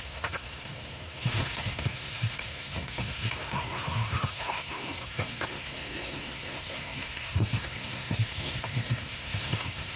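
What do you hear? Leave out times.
Strips of zucchini sizzling in hot oil in a wok, the sizzle starting suddenly as they are tipped in. Wooden spatulas scrape and knock against the pan as the zucchini is stir-fried.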